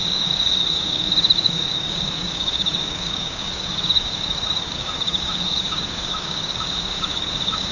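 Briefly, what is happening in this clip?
Evening chorus of insects singing in grass and fields.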